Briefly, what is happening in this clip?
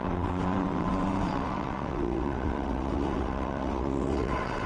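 BMW F80 M3's twin-turbo inline-six with an M Performance titanium exhaust, pulling steadily on a canyon road; its note rises and falls slightly with the throttle, over steady road and wind noise.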